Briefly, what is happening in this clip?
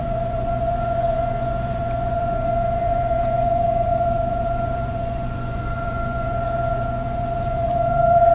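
Federal Signal STH-10 electromechanical siren sounding the attack signal.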